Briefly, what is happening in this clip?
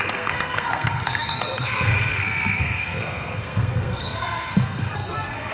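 A basketball being dribbled on a hardwood gym floor.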